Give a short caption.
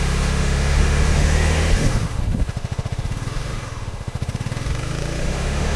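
A small sport motorcycle's engine runs at low speed through slow turns, its pitch rising and falling as the throttle opens and closes.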